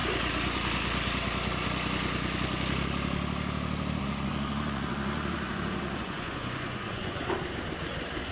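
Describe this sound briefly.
John Deere 1020's 2.5-litre three-cylinder diesel engine running steadily.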